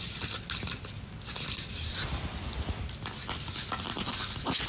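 Paper pages of a thick hardback art book being turned by hand: soft rustling and brushing with small clicks, and a louder page flick near the end.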